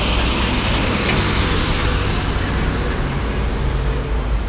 cologne, barbarossaplatz, verkehrsabfluss luxemburgerstrasse - koeln, barbarossaplatz, verkehrsabfluss luxemburgerstrasse 02
strassen- und bahnverkehr am stärksten befahrenen platz von köln - aufnahme: nachmittags
soundmap nrw: